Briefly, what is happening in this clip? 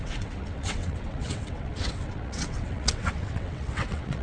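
Irregular crunching clicks of snow being trodden or handled, over a steady low rumble.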